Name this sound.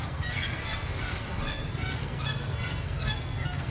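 animal calls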